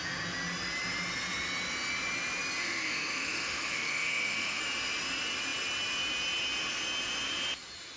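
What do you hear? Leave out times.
Jet engine of a precooler test rig starting up.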